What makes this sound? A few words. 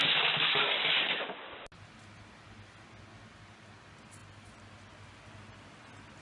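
dog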